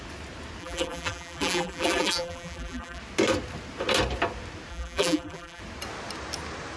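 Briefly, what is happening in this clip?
Sharp metal clanks, knocks and clicks as a Coleman two-burner propane camp stove is set down on a perforated metal table and opened up, its lid and parts handled.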